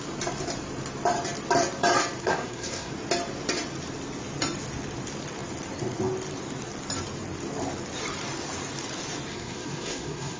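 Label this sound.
spoon and pan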